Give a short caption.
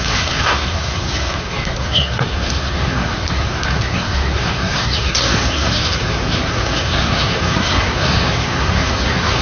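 Lemongrass leaves rustling as stalks are picked from the clump, over a steady low wind rumble on the microphone.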